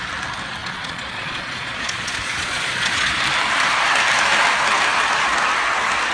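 Model train running on its track: a steady rushing noise of wheels rolling on the rails, growing louder about two and a half seconds in as the cars pass close by.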